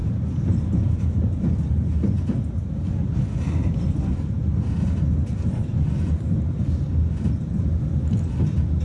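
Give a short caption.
Tatra T3 tram running along the track, heard from inside the car: a steady low rumble of wheels on rails and running gear, with scattered clicks and knocks from the track.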